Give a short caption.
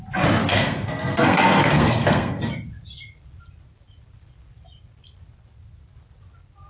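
Electrically operated railway level-crossing boom barrier swinging down, with a loud mechanical rattle and scrape in two bursts.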